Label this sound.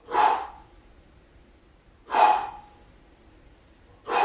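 breathing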